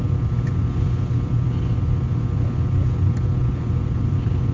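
Steady low background hum with a few faint light clicks, likely from a hand tap and tap wrench being turned in the aluminium marker body.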